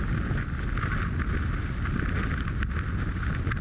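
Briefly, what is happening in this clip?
Strong wind buffeting the microphone as a low, steady rumble, over the hiss and irregular splashes of water rushing past an F16 Viper catamaran's hulls and spray flying at speed.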